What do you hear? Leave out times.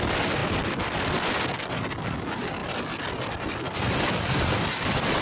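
Strong gusting wind buffeting the phone's microphone: a loud, rumbling, ragged noise.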